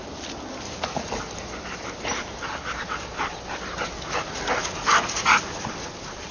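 Two dogs playing, panting with a quick string of short vocal sounds. The two loudest come about five seconds in.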